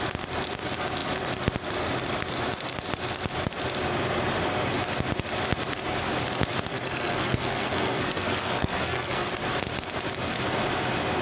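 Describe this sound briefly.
Stick (shielded metal arc) welding: the electrode's arc crackling and sizzling steadily, with fine spatter pops and a faint hum beneath, as weld is laid on a roller's worn bearing seat to build it up.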